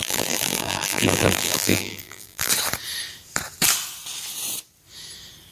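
Rustling and handling noise close to the microphone, followed by a few sharp clicks, the loudest about four seconds in; it stops about five seconds in.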